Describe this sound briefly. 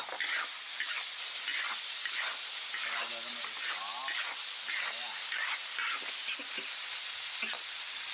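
Hornets and chopped green chilies stir-frying in hot oil in a wok: steady sizzling, with a metal spatula scraping and tossing against the wok in irregular strokes.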